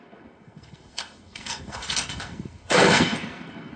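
A single shot from a Rock River Arms .308 semi-automatic tactical rifle about three seconds in, its report ringing on and fading over about a second. A few fainter sharp clicks come a second or so before it.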